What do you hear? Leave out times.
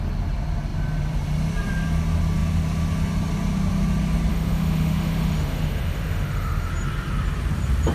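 City street traffic: a steady low engine rumble from slow-moving cars, trucks and buses, swelling a little now and then as vehicles pass or pull away.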